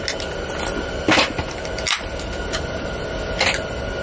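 Fingernail clicking and prying at the pull tab of an aluminium drink can, a string of sharp clicks and snaps with the loudest, sharpest snap about two seconds in, over a steady background hum.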